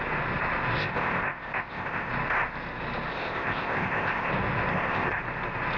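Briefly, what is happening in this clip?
Radio static from the Apollo air-to-ground communications channel.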